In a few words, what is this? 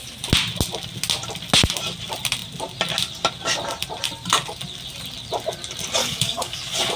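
spatula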